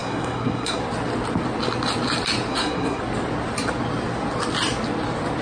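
Crunchy spicy snack chips being bitten and chewed, with scattered irregular crisp crunches and clicks over a steady low hum.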